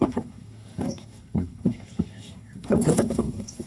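Irregular knocks and thumps from handling and moving around a wooden corral gate and fence, with a louder rattling clatter about three seconds in.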